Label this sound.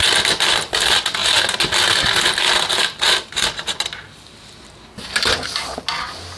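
spray bottle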